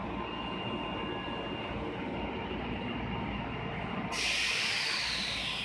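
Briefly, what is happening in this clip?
Osaka Subway 22 series electric train at the platform, its running noise steady as it starts to pull away.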